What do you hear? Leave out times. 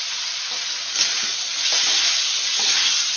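Chicken pieces sizzling in a hot aluminium wok.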